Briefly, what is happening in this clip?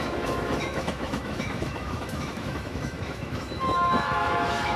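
Metra commuter trains: steel wheels of bilevel coaches clattering over the rails as a train passes.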